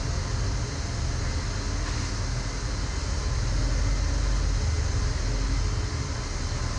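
M142 HIMARS launcher truck's diesel engine running as it backs slowly up the loading ramp into a C-17 cargo hold: a heavy low rumble under a steady machinery drone with faint thin whine tones.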